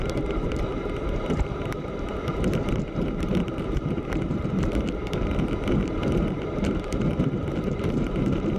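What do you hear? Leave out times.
Bicycle riding over snow-covered lake ice: the wide knobby tyre rumbling over packed snow.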